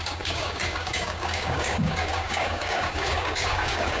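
Electrical cable being pushed by hand up through plastic conduit: a run of quick, irregular scrapes and ticks over a steady low hum.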